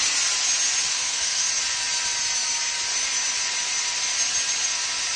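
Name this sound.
angle grinder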